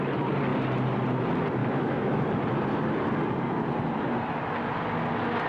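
The field of Indianapolis roadsters with four-cylinder Meyer-Drake (Offenhauser) engines accelerating away at the start of the race: many engines running hard together in a loud, steady din.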